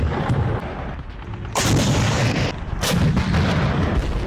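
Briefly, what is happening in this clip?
Battle sounds.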